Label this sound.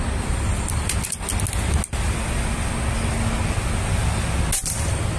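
air rifle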